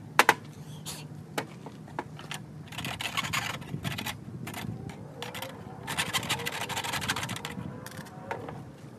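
Cordless drill boring a 1/2 inch hole through a thin tin-can lid, the bit scraping and grinding through the sheet metal in two stretches. A couple of sharp clicks come about half a second in.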